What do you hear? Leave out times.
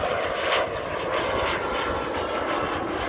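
Small jet's engines at takeoff power as it climbs out.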